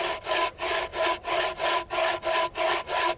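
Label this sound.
bow saw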